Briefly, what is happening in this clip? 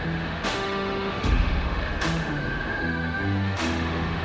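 Jeep Wrangler JL driving slowly over a rough dirt and slickrock trail: a low engine rumble that rises and falls.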